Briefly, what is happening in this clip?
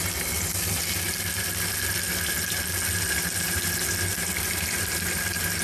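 Fish pieces in spiced coating sizzling in hot oil in a frying pan.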